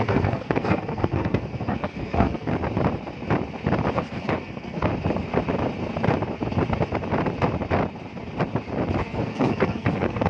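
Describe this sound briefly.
A vehicle running steadily at speed, heard through an open window, with air rushing past and buffeting the microphone and frequent small rattles and knocks.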